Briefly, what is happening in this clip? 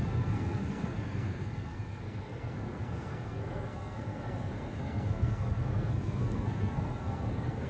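Inside a moving car's cabin: a steady low road-and-engine rumble while driving, swelling a little at a few points.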